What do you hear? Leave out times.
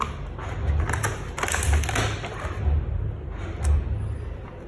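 A paper colouring book and its packaging handled on a tabletop: rustling with sharp clicks and taps.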